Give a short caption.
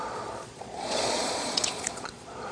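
A man breathing audibly close to the microphone, several slow breaths in a row.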